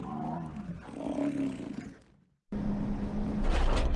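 A bison bellowing in deep, wavering roars for the first two seconds or so, which stops abruptly. Then, after a brief gap, a vehicle with a flatbed trailer runs down a gravel road: a steady low rumble with the trailer rattling over the bumps.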